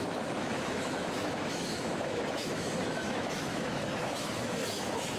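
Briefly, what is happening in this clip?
Freight cars of a mixed freight train rolling past at close range, the wheels clacking steadily over the rail joints.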